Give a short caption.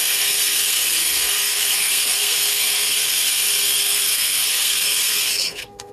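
Bauer 10-amp portable bandsaw running and cutting through steel angle iron.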